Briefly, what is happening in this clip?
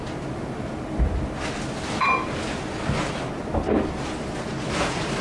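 Tableware sounds at a meal: cutlery and dishes knocking and clinking a few times.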